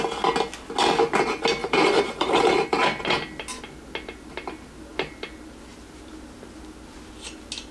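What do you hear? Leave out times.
Metal parts clinking and scraping as a motorcycle swing arm is handled and worked onto the rear wheel's final drive housing.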